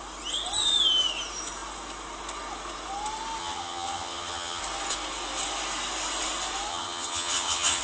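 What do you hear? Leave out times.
Street traffic noise from vehicles passing on a town road, heard through a phone's speaker as a steady hiss.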